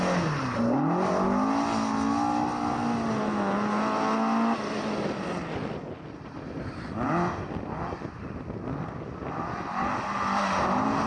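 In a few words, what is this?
car engine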